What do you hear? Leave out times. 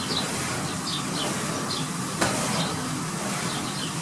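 Steady low hum of the bouncy castle's electric blower, with short high bird chirps repeating throughout. A few soft thumps come from someone jumping on the inflatable.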